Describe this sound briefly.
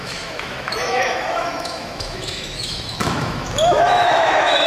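Volleyball match in a large gym: players' voices calling and shouting, and sharp ball hits and bounces on the hardwood court, with repeated short high-pitched tones throughout.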